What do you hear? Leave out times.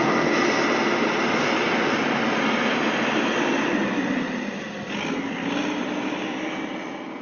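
Backhoe loader's diesel engine running steadily as the machine drives across the site.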